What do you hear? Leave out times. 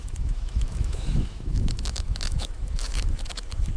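Scraping, rustling and clicking as hands and pliers work a hook out of a small wrasse held in a landing net, over a steady low wind rumble on the microphone.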